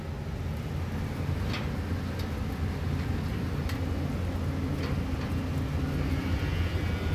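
Grain dryer fan running: a loud, steady drone with a deep hum underneath and a few faint clicks.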